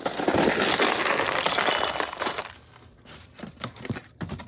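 Unpacking a stainless steel cookware pot: packing material rustling and crinkling against the pot for the first two and a half seconds, then a few separate light metallic clinks as small pieces are handled inside it.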